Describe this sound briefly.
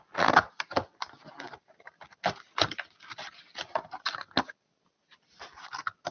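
Cardboard trading-card box being torn open and handled on a tabletop: irregular scrapes, taps and rustles of cardboard, with two brief pauses.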